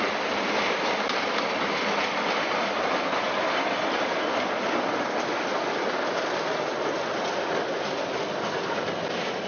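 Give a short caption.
Narrow-gauge steam locomotive passing close by, with its train of small wagons rattling over the rail joints.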